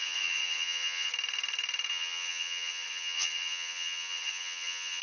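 Mamod Minor 1 toy steam engine running, its oscillating cylinder chuffing rapidly and evenly with a steady high ring. It is running weaker than its usual fast pace, not performing very well.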